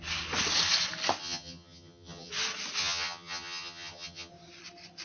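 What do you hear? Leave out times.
Pencil and black metal ruler rubbing and rustling on kraft paper as a line is drawn and the ruler is slid to a new spot.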